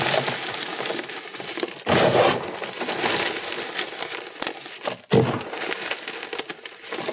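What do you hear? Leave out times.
Hands squeezing and crumbling a heap of crushed dyed gym chalk: a dense gritty crunching that swells with each squeeze.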